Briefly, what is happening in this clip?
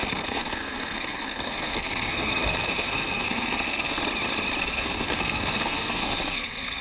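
Radio-controlled 4x4 toy car's small electric motor and gearbox whining close up over a rough, steady drivetrain noise.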